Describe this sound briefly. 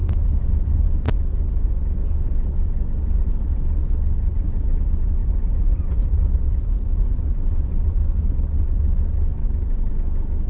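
Steady low rumble of a vehicle driving on a paved road, tyre and wind noise with no engine note standing out.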